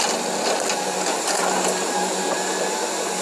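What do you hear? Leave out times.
Kobelco hydraulic excavator's diesel engine running with a steady hum, with scattered knocks and scrapes as its bucket digs soil and dumps it.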